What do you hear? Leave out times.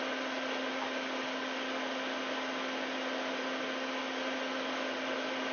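Steady drone of a running electric appliance: an even hiss with a constant low hum that does not change.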